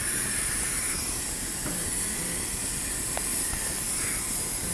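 Oxygen hissing steadily from a cylinder regulator into a non-rebreather face mask set to 15 liters per minute, with a single faint click about three and a half seconds in.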